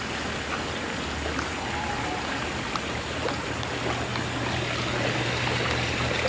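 Steady water noise with a low hum underneath and a few faint light splashes as a duck bathes and paddles in a swimming pool.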